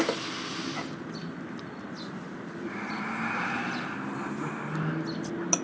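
Sharp metal clicks of a pistol being handled during cleaning, the loudest just after the start and another near the end, over a steady background noise.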